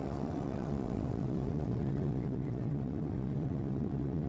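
Boeing 737-800's CFM56-7B jet engines at takeoff power during the takeoff roll, heard from inside the cabin over the wing. A loud, steady, deep rumble that grows a little louder in the first second.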